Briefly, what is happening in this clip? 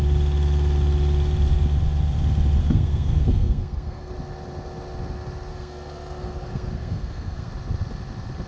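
Diesel engine idling steadily close by.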